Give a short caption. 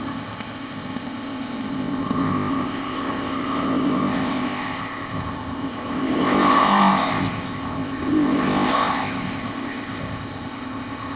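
Yamaha Grizzly 550 ATV's single-cylinder engine running while the quad climbs over rough ground. It revs up and falls back in surges.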